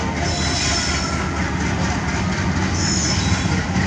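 An approaching WDM-3A diesel-electric locomotive and its train: a steady low engine and track rumble, with two brief high squeals, about half a second in and again around three seconds.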